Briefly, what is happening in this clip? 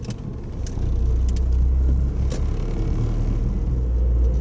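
Suzuki Jimny driving slowly, heard from inside the cabin: a steady low engine and road rumble with scattered light clicks and rattles.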